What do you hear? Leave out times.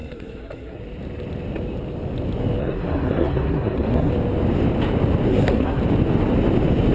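Wind rushing over the camera microphone, with tyre rumble and rattling from a downhill mountain bike ridden fast on a dirt trail.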